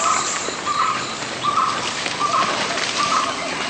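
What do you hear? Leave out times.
Forest birds calling.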